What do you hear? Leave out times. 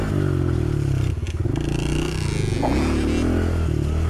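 Small off-road dirt bike's engine running under load while being ridden, its pitch rising and falling repeatedly as the throttle is opened and closed, with some clatter from the bike over the rough ground.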